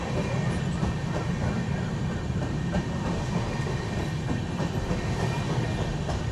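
Passenger express train running, heard from inside a coach: a steady low rumble with faint irregular clicks from the wheels on the rails.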